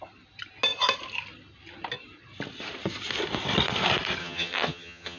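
Spoon and fork clinking against a bowl as someone eats, with a few separate clinks about half a second in and a busier stretch of scraping and knocking in the middle.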